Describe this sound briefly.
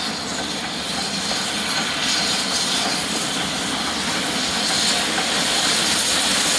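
BR Britannia class 4-6-2 steam locomotive No. 70013 passing with a goods train.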